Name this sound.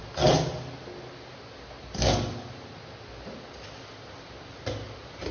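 cardboard packaging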